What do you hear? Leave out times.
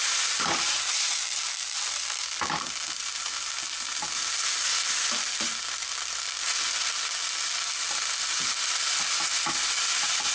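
Ground pork with chopped green onion sizzling as it is stir-fried in a nonstick frying pan. A wooden spoon scrapes and knocks against the pan a few times.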